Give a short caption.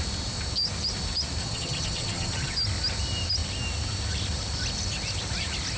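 Small birds chirping over a steady low outdoor background hum.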